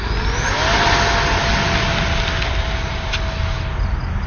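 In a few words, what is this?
model airplane motor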